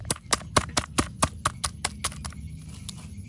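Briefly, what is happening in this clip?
A wooden stick pounding small crabs against a wooden board, crushing them.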